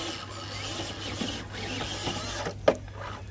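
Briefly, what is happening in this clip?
Electric motor and drivetrain of an MST radio-controlled scale crawler whirring in spurts as it crawls over wet rock, with tyres and chassis knocking and scraping on stone.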